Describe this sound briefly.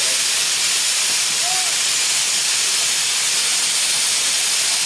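Steam locomotive 7470 venting steam.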